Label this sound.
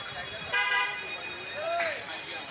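vehicle horn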